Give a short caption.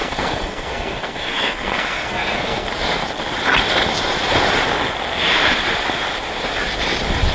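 Telemark skis sliding and side-slipping through deep powder snow, a continuous rushing hiss that swells and fades with each turn. Wind buffets the microphone throughout.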